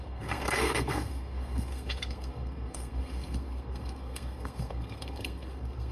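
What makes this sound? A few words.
squeeze bottle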